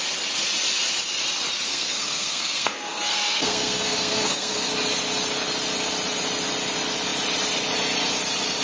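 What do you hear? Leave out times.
CNC plasma cutter torch cutting aluminium plate at 30 amps, a steady hiss of air and arc.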